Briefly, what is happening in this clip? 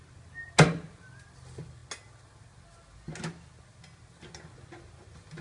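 A cleaver chopping goose meat on a thick wooden chopping block.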